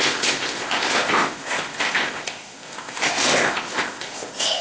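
Plastic shopping bag rustling and crinkling in a string of short crackles as hands rummage inside it and pull out a boxed toy, with a louder rustle about three seconds in.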